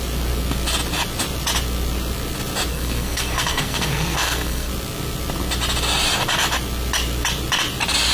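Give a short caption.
Felt-tip marker drawing on poster board.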